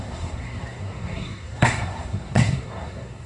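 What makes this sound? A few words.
volleyball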